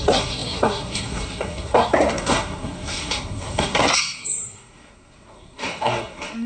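Irregular sharp clicks and knocks over a steady background hiss, cutting off suddenly about three and a half seconds in. A few fainter knocks follow near the end.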